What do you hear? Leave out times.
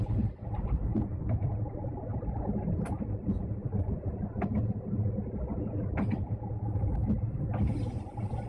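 Tarumi Railway diesel railcar running along the line, heard from inside the car: a steady, loud engine and running rumble, with scattered sharp clicks and knocks.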